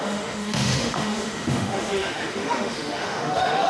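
A volleyball struck three times in quick succession during a rally, sharp slaps about a second in, the first the loudest, over background voices.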